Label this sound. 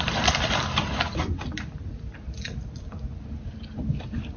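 rustling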